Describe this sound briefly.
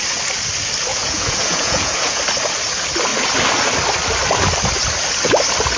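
Muddy water sloshing and squelching as a flooded paddy field is worked by hand and with a flat board.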